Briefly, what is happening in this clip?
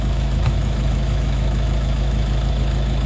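A motor vehicle's engine running steadily: a low, even rumble with a steady hum.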